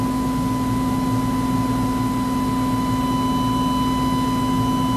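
A steady high-pitched sine test tone with a low steady hum beneath it. A faint higher overtone joins the tone about two and a half seconds in, as the Realistic MPA-100 amplifier is turned up into distortion.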